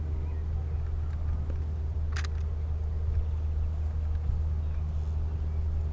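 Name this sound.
aircraft engine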